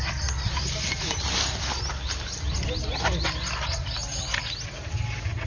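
Young green coconut being pried apart by hand: faint scattered cracks and crackles of the split husk and shell fibres tearing.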